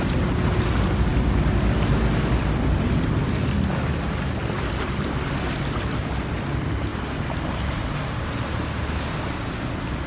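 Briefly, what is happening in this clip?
Wading across a knee-deep flooded street: water sloshing and splashing with the steps over a steady rush of water, with wind rumbling on the microphone.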